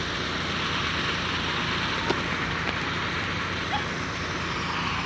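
Diesel engine of an Iveco EuroFire turntable-ladder fire engine running steadily, with a couple of faint clicks.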